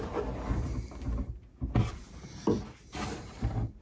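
Handling noise from the lightweight printed airplane and the camera: soft rustling over the first second or so, then two light knocks about two and three seconds in.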